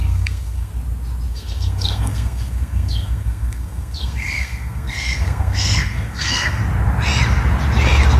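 Birds calling faintly in a series of short, evenly repeated calls about twice a second, over a low steady rumble; a brief burst of noise near the end.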